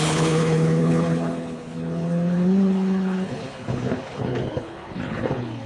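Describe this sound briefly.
Rally car engine pulling hard at high revs.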